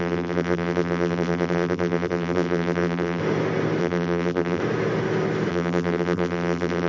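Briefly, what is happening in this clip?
Engine drone of the Austal high-speed ferry Gao Ming under way, heard inside the passenger cabin: a steady hum with several held tones.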